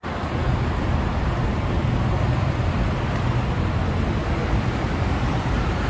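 Steady city street noise, traffic hum with a low rumble, cut out completely for a split second just after the start.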